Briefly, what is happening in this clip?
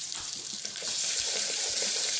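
Margarine sizzling in hot melted caramelized sugar as it is stirred with a wooden spatula, with small scrapes and taps of the spatula against the pot.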